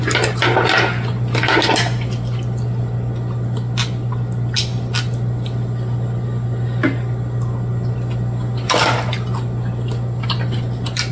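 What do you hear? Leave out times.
Cooked black mussel shells clicking and scraping as they are pried apart by hand, in a few short crackly clusters and single sharp clicks, over a steady low hum.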